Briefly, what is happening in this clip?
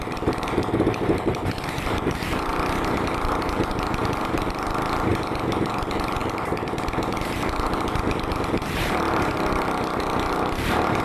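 Lifan 150cc motorcycle engine running on its first start after a full rebuild.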